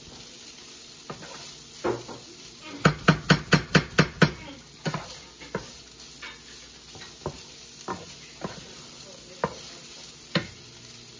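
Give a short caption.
A wooden spatula stirring and scraping ground chicken and rice frying in a large skillet, over a light sizzle with scattered taps.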